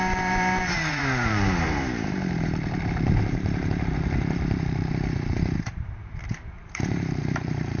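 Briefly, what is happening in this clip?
Small 26cc two-stroke Nikkari brush cutter engine starting and idling.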